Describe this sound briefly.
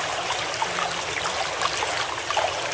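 Running water of a stream, steady and even throughout.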